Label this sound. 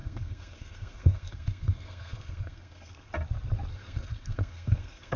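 kayak paddle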